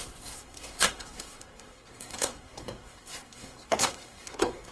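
Shrink-wrapped cardboard trading-card hobby boxes being handled and set down on a table: about five light knocks and taps, the sharpest about four seconds in.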